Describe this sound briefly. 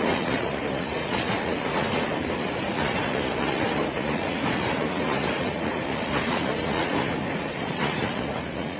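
Tejas Express coaches passing at speed: a steady rolling rush of steel wheels on rail with a rapid clickety-clack over the rail joints.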